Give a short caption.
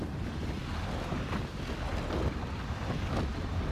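Car driving over a rough gravel track: a steady low rumble of tyres and engine with brief knocks here and there, and wind buffeting the microphone.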